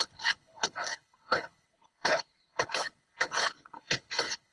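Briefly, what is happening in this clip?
Kitchen knife chopping a cucumber into pieces on a plate, each cut ending in a sharp click of the blade on the plate.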